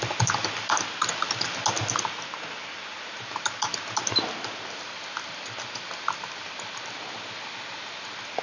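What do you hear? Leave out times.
Typing on a computer keyboard.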